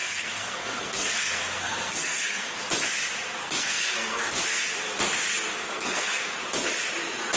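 Pneumatic nail gun driving nails through a thin plywood sheet into a wooden frame, firing about nine times at intervals of a second or less. Each shot is a sharp crack followed by a short hiss.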